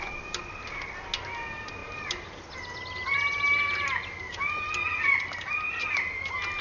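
Birds calling over and over in a string of drawn-out, steady-pitched calls, with scattered sharp clicks between them.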